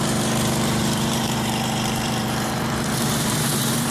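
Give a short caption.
Cruiser-style motorcycle engine running at a steady highway speed in the next lane, a steady low engine note over wind and road noise.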